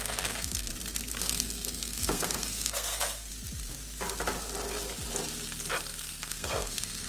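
Frozen rice, peas and corn sizzling in hot olive oil in a stainless steel frying pan, with a spoon scraping and stirring through them in short strokes.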